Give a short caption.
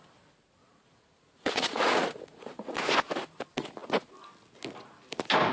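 A girl yawning close to the microphone, with loud breathy exhales, among sharp clicks and knocks from a handheld camera being handled.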